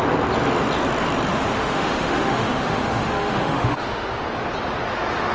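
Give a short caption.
City street ambience: steady traffic noise from passing vehicles.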